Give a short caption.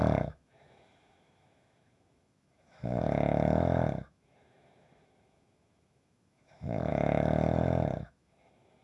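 A person snoring steadily.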